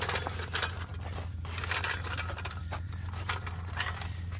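Floor jack being pushed and rolled over crusted snow and ice, its wheels and frame giving a string of short crunches and scrapes, over a steady low hum.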